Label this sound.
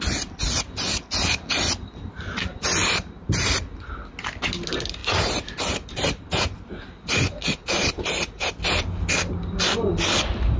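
spray can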